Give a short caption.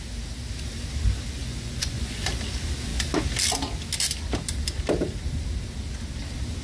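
Hand ratchet with a 10 mm socket clicking and clinking on the nut of the alternator's power lead: scattered metallic clicks.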